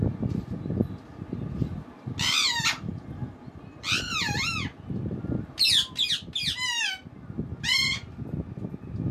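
A series of six high-pitched animal calls, each bending up and down in pitch; the middle three come in quick succession.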